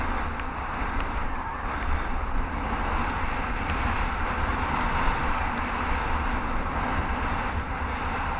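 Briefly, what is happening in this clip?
Wind buffeting a helmet-mounted camera at skiing speed, over a steady hiss of skis sliding and scraping on snow.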